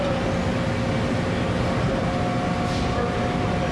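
Steady drone of factory machinery with a held hum; a second, higher tone joins about halfway through.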